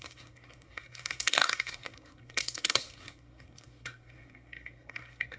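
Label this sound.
packaging wrap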